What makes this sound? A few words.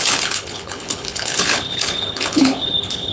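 plastic wrapper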